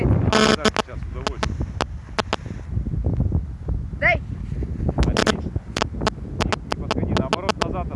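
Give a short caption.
Wind buffeting the camera's microphone: a constant low rumble with crackling and several louder gusts.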